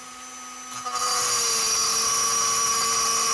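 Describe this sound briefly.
Handheld electric pencil grinder running at high speed while its bit cuts metal inside the port of a two-stroke chainsaw cylinder, a steady high whine.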